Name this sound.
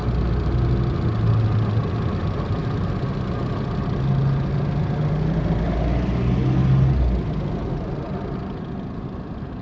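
car engine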